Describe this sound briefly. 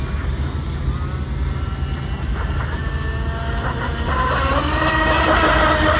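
Model boat's twin brushless outrunner motors driving water jets, whining up in pitch, holding and dropping back in three throttle bursts.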